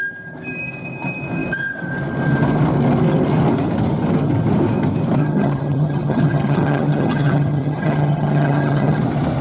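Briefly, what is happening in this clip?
Vintage electric streetcar No. 4533 rumbling along its track, its wheels clicking over the rail joints.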